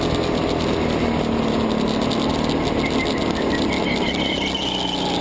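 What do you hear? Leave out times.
Racing go-kart's small engine running hard from on board the kart.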